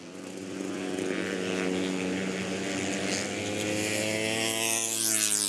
Silverstone Circuit, Towcester, UK - british motorcycle grand prix 2013 ...
moto3 fp1 2013 ...
29 August 2013